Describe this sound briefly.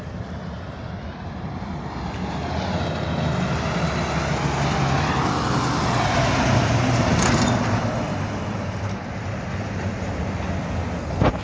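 Road traffic going by close at hand: heavy diesel trucks and a pickup with a steady low engine and tyre rumble.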